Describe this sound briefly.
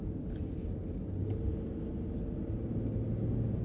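Car driving on a paved mountain road, heard from inside the cabin: a steady low rumble of engine and tyres.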